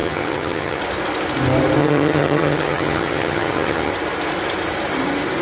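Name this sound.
cooking curry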